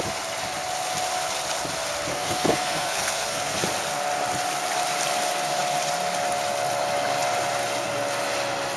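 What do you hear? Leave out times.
25 hp two-stroke Mercury outboard running at speed on a passing inflatable tunnel-hull boat, its engine note faint under steady wind noise on the microphone.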